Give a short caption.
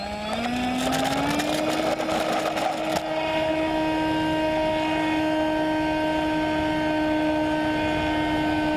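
Electric motor and propeller of an Albatross fixed-wing drone spinning up for takeoff.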